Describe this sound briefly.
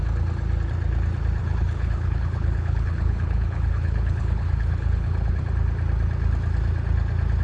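David Brown 885 tractor's three-cylinder engine running steadily under load as it pulls a plough, getting steadily louder as it approaches.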